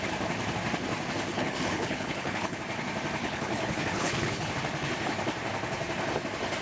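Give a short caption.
Passenger train running at speed, heard from an open coach doorway.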